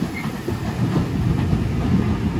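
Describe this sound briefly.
Two-cylinder BR Standard Class 5 steam locomotive pulling away from a standstill.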